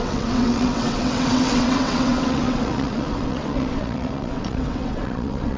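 Steady mechanical hum with one constant low tone, over outdoor street noise that swells slightly and eases again.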